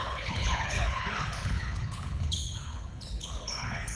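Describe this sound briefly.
Basketball game in an echoing gym: the ball bouncing on the hardwood floor, with players' and spectators' voices.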